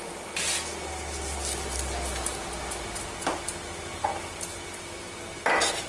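A spoon knocking lightly against the metal inner pot of an electric pressure cooker while foam is skimmed off boiling beans. There are a few separate clinks, the loudest about five seconds in, over a low steady rumble.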